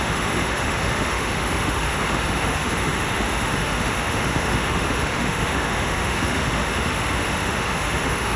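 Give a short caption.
Car driving at highway speed heard from inside the cabin: a steady, even rumble of tyre and road noise with hiss over it.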